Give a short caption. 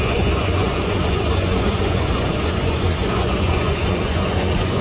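Steady flight-deck background noise of a Boeing 737 on the ground.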